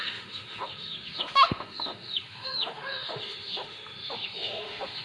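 A brood of chicks peeping, a continuous stream of short, high, falling cheeps, with a hen clucking lower beneath them. A single sharp knock about one and a half seconds in is the loudest sound.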